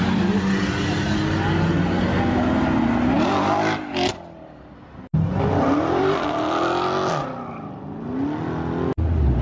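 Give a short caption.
Sports cars accelerating hard one after another, engines revving and rising in pitch as they pull through the gears.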